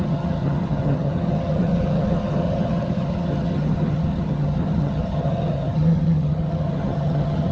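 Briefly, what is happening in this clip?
2021 Honda CB650R's inline-four engine through an Akrapovic full-system titanium racing exhaust with the dB killer removed, running at a steady drone under wind rush.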